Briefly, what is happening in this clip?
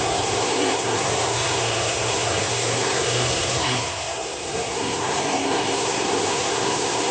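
Chainsaw running and cutting wood.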